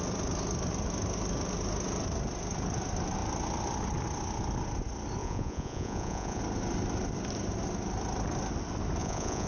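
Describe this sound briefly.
Indoor racing kart's motor running at speed.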